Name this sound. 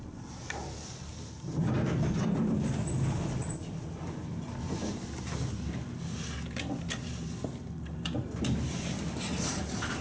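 elevator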